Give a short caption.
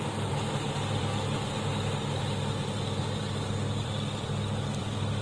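Combine harvester running while cutting wheat: a steady engine and threshing drone that slowly fades as the machine moves away.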